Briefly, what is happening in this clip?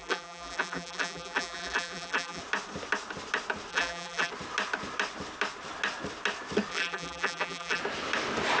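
A hand screwdriver turning tight mounting screws into a lathe's sheet-metal housing.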